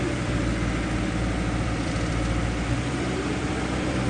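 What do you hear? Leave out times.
JCB telehandler's diesel engine running steadily under load, its note wavering up and down as the machine works.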